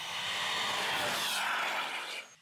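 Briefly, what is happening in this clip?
Subaru Forester STi's turbocharged flat-four engine revving hard under acceleration as the car drives through deep snow, over the rush of tyres and spraying snow. The sound comes in several sections that cut off abruptly.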